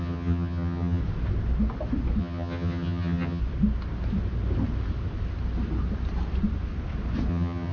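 Wind buffeting the camera's microphone, a steady low rumble, with a few faint light knocks scattered through it.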